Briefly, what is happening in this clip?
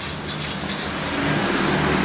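Fried rice frying and being stirred in a wok over a charcoal stove.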